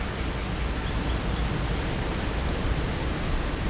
Domaine du Buttet, Le Bourget-du-Lac, France - Sous l'averse
A l'abri sous les feuillages, grosse averse, quelques coups de tonnerre.
France métropolitaine, France, 20 May